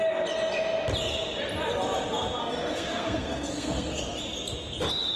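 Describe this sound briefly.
A handball bouncing on a hardwood sports-hall floor amid players' shouts and calls, with the reverberation of a large indoor hall.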